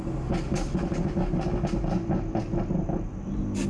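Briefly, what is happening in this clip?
BMW F80 M3's twin-turbo S55 inline-six exhaust, heard from inside the cabin.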